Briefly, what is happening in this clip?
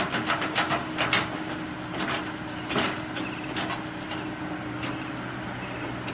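Komatsu PC60-8 excavator's 3.2 L four-cylinder diesel running steadily while the boom and bucket are worked, with a tone that wavers in pitch over the engine hum.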